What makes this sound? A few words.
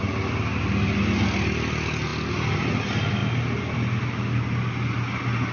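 truck engine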